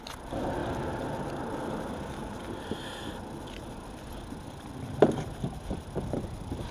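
Handling noise of a speckled trout being picked up off a plastic measuring board on a kayak: a scuffling rustle for the first few seconds, then a sharp knock about five seconds in and a few lighter taps against the hull.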